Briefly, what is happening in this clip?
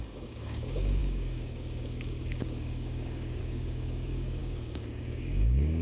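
Engine revving hard in repeated surges during a tow-strap recovery of a Jeep Wrangler stuck in deep mud.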